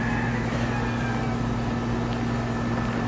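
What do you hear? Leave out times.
A lawn mower engine runs with a steady hum.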